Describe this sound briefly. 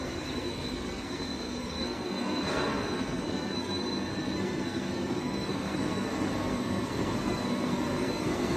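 Jensen industrial flatwork roll ironer running: a steady mechanical whir of its motors and turning roll, with a thin high whine held throughout.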